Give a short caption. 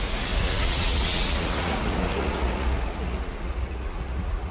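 Road traffic on a city avenue, with engines and tyres rumbling as vehicles pass close.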